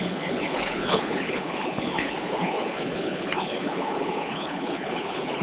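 Chorus of frogs and insects calling along the riverbank: a faint, steady high trill with scattered short calls over it.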